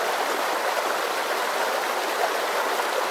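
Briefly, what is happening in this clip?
Waterfall.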